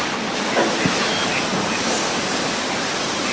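Steady outdoor background hiss, with a few faint brief sounds: one right at the start, one about half a second in, and tiny high chirps around the middle.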